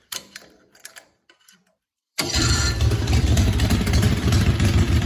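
A few light clicks and knocks, then about halfway through a Harbor Freight Predator 670cc V-twin engine cuts in loud and runs steadily with a fast, low pulsing beat through its custom exhaust with cocktail-shaker mufflers.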